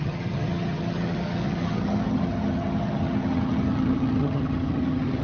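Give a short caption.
Outboard motor of a Skeeter FXR 21 bass boat running at low speed, over the rush of the hull through the water.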